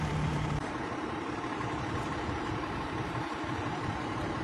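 Fire truck's diesel engine idling, a steady low running sound; the low hum drops out about a second in, leaving a dense rumble.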